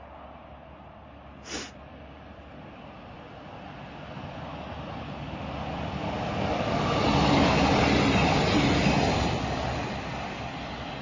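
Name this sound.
train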